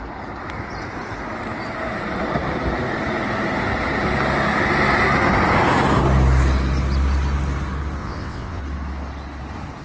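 A car driving past close by: tyre and engine noise swells over several seconds, peaks about six seconds in as it passes, then fades to a low engine hum as it moves away.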